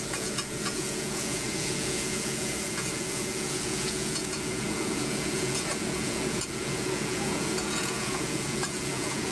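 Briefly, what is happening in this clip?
Eggs and shredded meat sizzling steadily on a hot steel teppanyaki griddle, with a few sharp scrapes and taps of a metal spatula on the plate.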